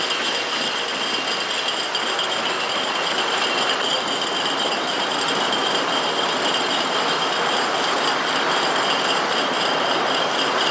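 Beer bottling line running: glass bottles rattling and clinking along a conveyor over a steady machine din with a thin high whine, slowly growing a little louder.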